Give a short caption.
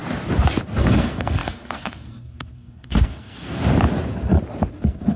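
Handling noise from a phone being moved about: irregular knocks, bumps and rustling.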